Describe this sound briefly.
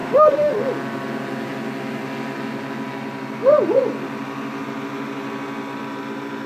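RCTimer S800 hexacopter hovering, its six 350 kV motors and 15-inch carbon-fibre props giving a steady hum of several tones.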